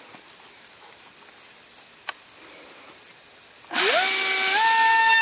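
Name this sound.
RC airplane motor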